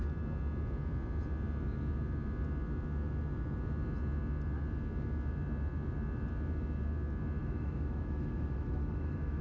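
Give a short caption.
Airbus A320 cabin noise during the climb after takeoff: a steady, deep rumble of the jet engines and airflow, with several steady whining fan tones above it.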